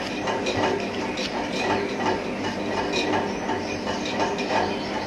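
Irregular light ticks of a fineliner pen tip striking and scratching paper in short strokes, a few per second, over a steady low hum.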